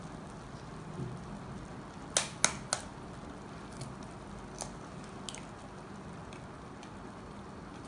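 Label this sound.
egg cracking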